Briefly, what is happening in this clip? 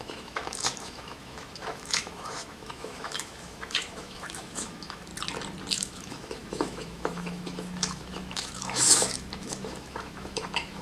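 Close-miked eating of spicy noodles: wet chewing and lip-smacking clicks throughout, with louder slurps of noodles.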